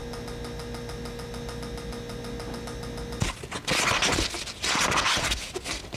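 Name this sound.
book pages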